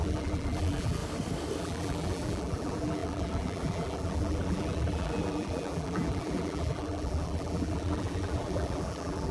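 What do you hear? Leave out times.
Sportfishing boat's engine running steadily while trolling, a constant low drone with a steady hum.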